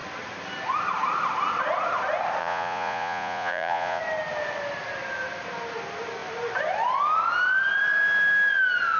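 Fire engine sirens sounding: a few quick short yelps about half a second in, then a tone sliding slowly down, and near the end a long wind-up to a high held pitch that falls away slowly.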